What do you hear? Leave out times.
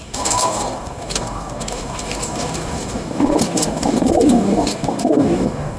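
Domestic pigeon cooing.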